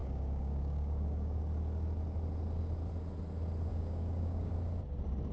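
A 125cc go-kart engine running hard under load, heard from the kart's own seat. The note holds steady, then dips briefly near the end.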